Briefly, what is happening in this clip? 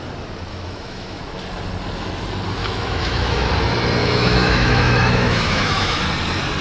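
A road vehicle driving past on a rain-wet road.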